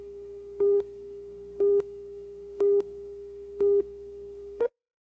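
Countdown beeps on a commercial slate: a steady tone with a louder beep of the same pitch once a second, then dead silence from about four and a half seconds in.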